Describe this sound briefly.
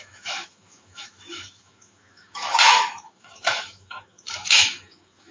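Knife chopping a tomato on a plate: a series of separate cuts, each a short click of the blade through the flesh and onto the plate.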